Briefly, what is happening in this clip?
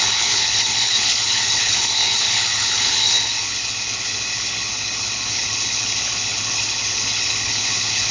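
Small grinding wheel spinning on a Sherline spindle, a steady mechanical whine over a low hum.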